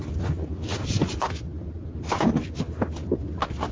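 Scattered light clicks and knocks of a massage chair's plastic armrest side panel being handled and pressed into place, with a small cluster of knocks about two and a half seconds in.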